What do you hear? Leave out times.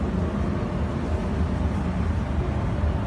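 Steady low hum and rumble of powered LED video wall cabinets running, their cooling fans and power supplies working.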